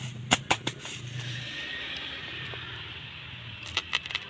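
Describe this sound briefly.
Woven plastic sack filled with soil rustling and crackling as hands shift it and press it flat on the ground.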